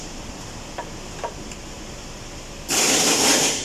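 Ratchet wrench clicking in short bursts as bolts on the car's front end are worked loose. There are two light ticks early, then a burst of about a second roughly three seconds in, and another starting near the end.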